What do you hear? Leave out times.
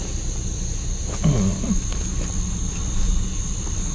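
Crickets chirring in a steady high chorus.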